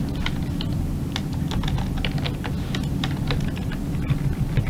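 Typing on a computer keyboard: a run of irregular key clicks, with a steady low hum underneath.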